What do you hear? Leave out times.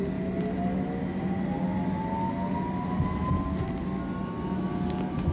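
London Underground District Line train heard from inside the carriage as it runs along the track, with a steady rumble and hum.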